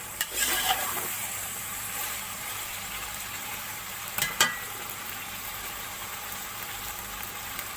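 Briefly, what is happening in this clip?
Vegetables and ground green chillies frying in oil in a steel pot: a steady sizzle.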